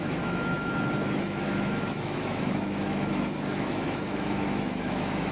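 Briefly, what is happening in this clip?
Wood pellet production line machinery running: a steady drone of motors and conveyors.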